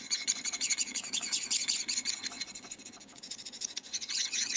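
Thin metal stirring rod scraping round a small metal paint-mixing dish while mixing model paint: a rapid, continuous metal-on-metal scratching that eases off for a moment around the middle, then picks up again.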